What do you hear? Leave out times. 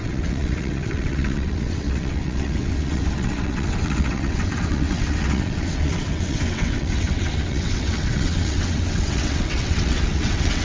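Open-top hopper cars of a freight train rolling past at steady speed: a continuous low rumble of steel wheels on the rails.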